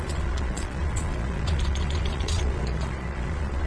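Scattered clicks of a computer mouse and keyboard over a steady low hum. Several come in quick pairs, with a short cluster of clicks about two and a half seconds in.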